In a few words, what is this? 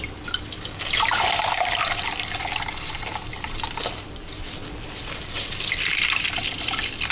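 water dripping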